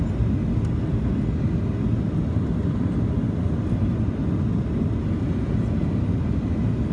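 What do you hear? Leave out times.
Steady low rumble of a Boeing 737's engines and rushing air heard inside the passenger cabin on the approach to landing, with a faint steady whine above it.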